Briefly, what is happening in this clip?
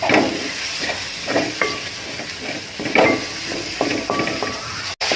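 A wooden spatula scrapes and knocks against a metal pot as sliced tomatoes are stirred into an onion and spice masala, which sizzles in the hot oil. The strokes are uneven.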